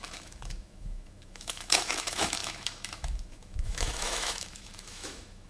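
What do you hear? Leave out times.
Foil wrapper of a trading-card pack crinkling and tearing as it is opened and handled, in about four short bursts.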